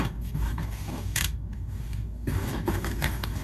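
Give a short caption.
Handling of packaging: rustling of cardboard and bubble wrap with several sharp clicks and knocks.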